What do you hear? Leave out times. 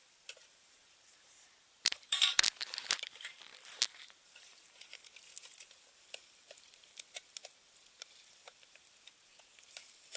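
Fresh curry leaves dropped into hot oil with sautéed onions: faint sizzling.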